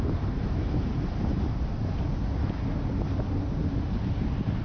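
Steady wind rush buffeting a GoPro mounted outside a moving Dodge Challenger R/T, over the low sound of the car's 5.7-litre HEMI V8 and its tyres on the wet road.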